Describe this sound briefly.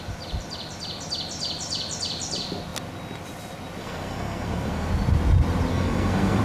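A songbird sings a quick series of about ten short, high, repeated notes.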